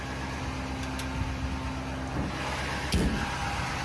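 Duramax V8 diesel idling steadily. About three seconds in, a single sharp bang as a metal door is shut.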